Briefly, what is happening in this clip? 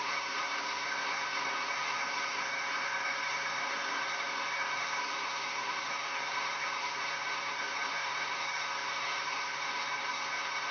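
Sandblasting a rusty steel knife blade in a blast cabinet: a loud, steady hiss of air and abrasive from the blast gun over the even hum of a motor.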